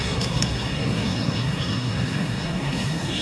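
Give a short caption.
Outdoor ambience: a few short, high, arched chirps scattered through it.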